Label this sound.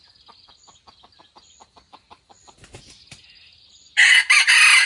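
rooster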